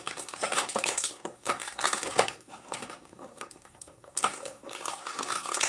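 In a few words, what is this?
plastic packaging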